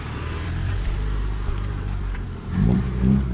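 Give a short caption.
Nissan Bluebird U12 sedan engine pulling away at low revs.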